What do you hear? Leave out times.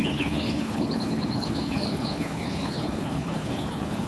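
Several birds singing and chirping, short calls and trills scattered all through, over a steady low rumble.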